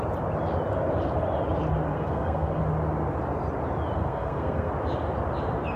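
Outdoor ambience: a steady low rumble with a few faint bird chirps scattered through it.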